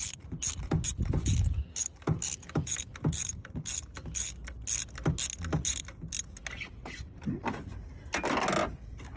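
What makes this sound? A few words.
ratchet wrench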